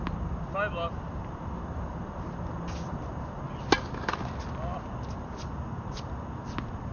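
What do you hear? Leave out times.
Tennis ball struck by rackets and bouncing on a hard court, heard from a distance as sharp pops at irregular intervals.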